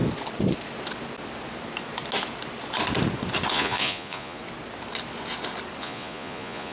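Plastic puzzle cube pieces clicking and clattering as they are handled, with a cluster of sharp clicks in the middle, loudest about four seconds in. Two soft low rubs in the first second.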